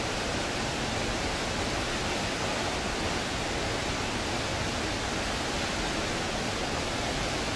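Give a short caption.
Waterfall pouring down a narrow rock gorge into a churning pool: a steady, even rush of falling water.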